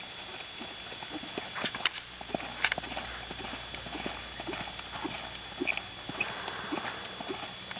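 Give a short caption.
Horse's hoofbeats on sand arena footing.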